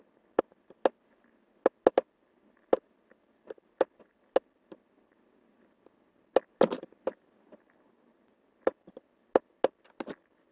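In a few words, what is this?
computer mouse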